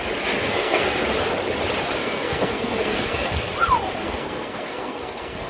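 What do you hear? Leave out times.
Sea surf washing against the shore rocks, a steady rushing wash of water.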